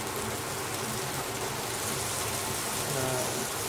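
Rack of lamb searing in clarified butter in a very hot pan: a steady sizzle throughout.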